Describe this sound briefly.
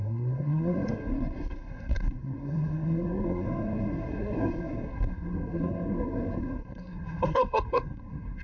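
Honda Civic Type R's 2.0-litre turbocharged four-cylinder, heard from the cabin during a standing launch: revs held steady.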